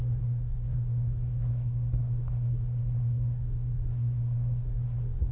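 Steady low electrical hum on the recording, with a few faint clicks, the sharpest near the end.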